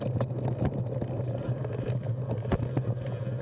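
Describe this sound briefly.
A fat-tyre mountain bike riding over rocky singletrack, heard from a bike-mounted action camera: a steady low rumble of tyres and wind on the microphone.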